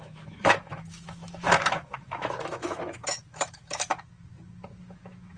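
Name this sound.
hand tools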